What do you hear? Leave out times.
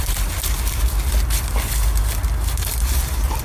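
Dry grass and dead twigs crackling and snapping as a dog roots and tugs through a brush pile, in irregular sharp crackles with a few louder snaps.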